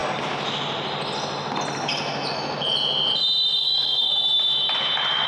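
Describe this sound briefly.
Basketball game sounds: sneakers squeaking on the court at many pitches, with ball bounces.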